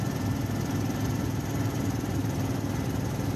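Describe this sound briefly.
Helicopter in flight heard from inside the cabin: a loud, steady drone of turbine engine and rotor.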